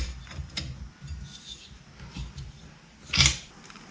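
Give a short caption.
Hands-on workshop handling noise from a Stihl FS80 trimmer.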